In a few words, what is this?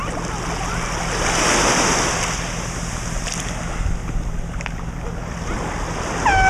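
surf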